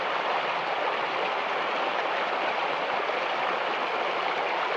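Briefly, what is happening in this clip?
Shallow forest stream flowing over rocks, a steady rush and gurgle of running water.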